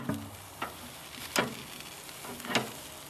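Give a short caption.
Fatty beef ribs sizzling on a grill over a hardwood fire.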